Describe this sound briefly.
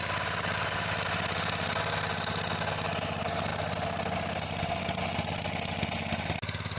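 Mini rotary tiller powered by a Robin EY20 single-cylinder four-stroke engine, running steadily under load as its tines churn dry soil.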